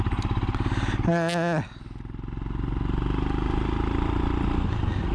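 Royal Enfield Himalayan's single-cylinder engine running under way with a steady beat, heard from the rider's seat, with a short hummed voice about one and a half seconds in. Just after that the engine note drops away, then builds steadily again as the bike pulls on.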